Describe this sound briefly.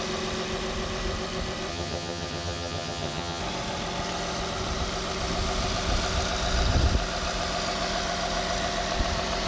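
Nissan Y51 Cima Hybrid's 3.5-litre V6 idling steadily, heard with the hood open.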